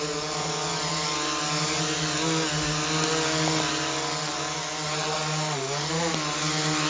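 Small quadcopter drone flying, its propellers giving a steady whine, with a brief dip in pitch about five and a half seconds in as the motors ease off and pick up again.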